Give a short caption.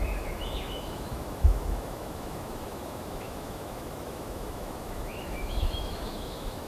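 A songbird singing in forest: short phrases of stepped notes and a fast trill.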